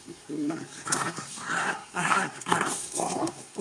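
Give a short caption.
Dogs growling at play while wrestling: short growls one after another with brief gaps, a play-fight rather than a real one.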